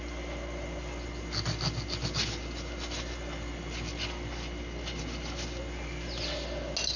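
Kitchen knife sawing through a lime on a paper-towel-covered tile counter: short, rasping back-and-forth scrapes as the blade works through the peel and grates against the tile. A quick run of strokes about one and a half seconds in, lighter scrapes after, and a louder, sharper burst near the end as the cut finishes.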